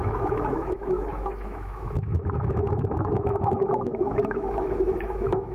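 Muffled underwater rumble and gurgling picked up by a submerged camera in its housing, with a steady hum running under it and scattered small clicks and ticks.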